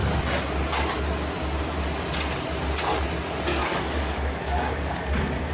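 Kitchen room tone: a steady low hum with a few light clicks and taps from small turban shells and a metal pick being handled. The sharpest tap comes about five and a half seconds in.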